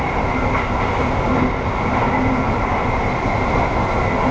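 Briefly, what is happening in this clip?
Amtrak passenger train running at speed, heard from inside the rear vestibule: a steady, loud rumble and hiss of wheels on rail, with a low hum that swells a few times.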